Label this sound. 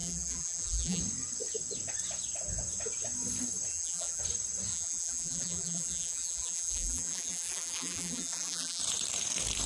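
chicken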